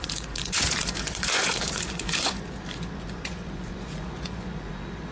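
Foil wrapper of a Donruss football trading-card pack being torn open and crinkled, loud for under two seconds starting about a second in. Then only faint handling noise with a few light clicks.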